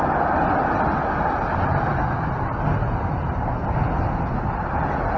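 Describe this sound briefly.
Container freight train's wagons rolling past at speed.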